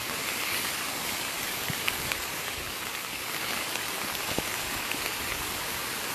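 Rain falling hard, a steady even hiss, with a few sharp ticks of single drops landing close by.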